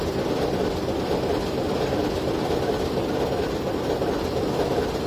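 Class 721 diesel shunting locomotive standing with its engine running steadily at idle.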